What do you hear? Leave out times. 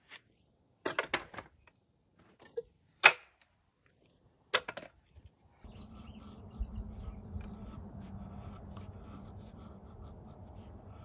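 A handful of sharp wooden knocks and clacks as folding wooden camp chairs and firewood are handled.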